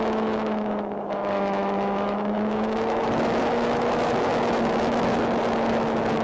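Engine of a radio-controlled model Spitfire running in flight, a steady droning buzz over a wide hiss. About a second in it eases off briefly, dropping slightly in pitch, then picks back up and holds steady.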